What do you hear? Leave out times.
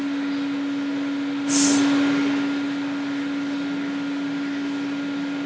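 A steady, single-pitched electrical hum from the recording setup.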